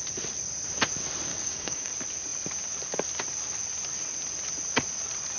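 Night insects, likely crickets, chirring as one steady high drone, with a few scattered sharp clicks, the loudest about a second in and near the end.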